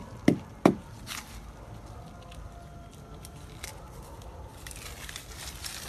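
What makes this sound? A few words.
wood chopping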